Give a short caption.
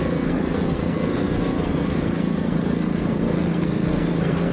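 Motor scooter engine running steadily while riding along, with a hiss of wind and tyres on the wet road.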